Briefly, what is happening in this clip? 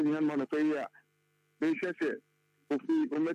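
Speech only: a man talking in short phrases with brief pauses, over a steady low electrical hum.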